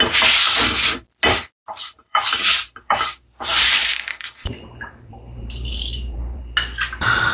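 A crumpled paper towel rubbed and scraped in quick strokes around a non-stick frying pan, wiping out the burnt bits left from frying. Near the end a steady sizzle starts as the next raw fish fillet goes into the hot pan.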